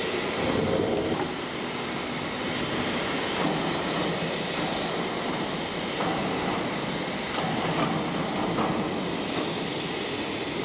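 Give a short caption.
Four-roll CNC hydraulic plate rolling machine running, its rolls turning and bending a steel plate: a steady mechanical noise that swells a little now and then.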